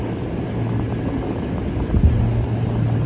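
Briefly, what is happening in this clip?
Outdoor ambience dominated by wind on the microphone.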